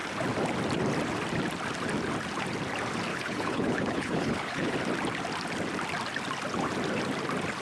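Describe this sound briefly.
Outdoor wind gusting on the microphone over a steady rushing hiss.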